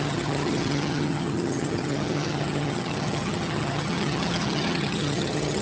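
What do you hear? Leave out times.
A stream of large cruiser and touring motorcycles passing at cruising speed, their engines blending into a continuous drone that swells briefly as individual bikes go by close.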